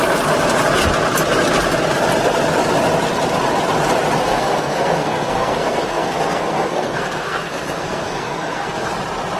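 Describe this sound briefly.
Thunder rolling.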